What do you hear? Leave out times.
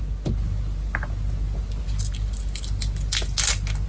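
Pomegranate being broken apart by hand: irregular small crackles and snaps as the peel and pith are torn and the seeds prised loose onto a wooden cutting board, over a low steady hum.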